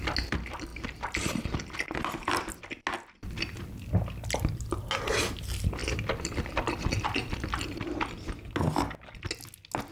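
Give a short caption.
Close-miked wet eating sounds: a wooden spoon scraping and scooping meat from a king crab's shell, with moist chewing and lip smacks. These come as a dense run of small, irregular clicks and squelches.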